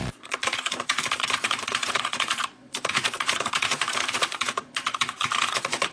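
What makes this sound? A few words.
mechanical keyboard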